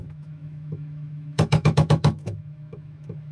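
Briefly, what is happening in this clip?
Wooden mallet tapping a wood chisel in short bursts of quick light strikes, cutting a hinge recess into a wooden door frame.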